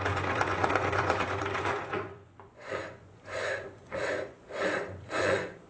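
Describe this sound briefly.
Motor-driven meat grinder running steadily with a low hum while it forces strawberry ice cream cones through its cutting plate.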